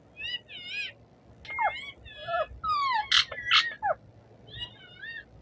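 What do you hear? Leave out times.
Rose-ringed parakeet calling in a varied series of short warbling notes and sliding whistles.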